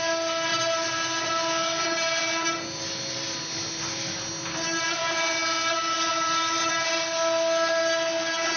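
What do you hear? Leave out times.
CNC router spindle running with a steady high whine as its bit carves a relief pattern into a wooden door panel.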